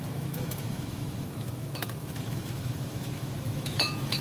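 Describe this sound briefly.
Ceramic bowls and spoons clinking as noodle bowls are filled and handled, in scattered light knocks.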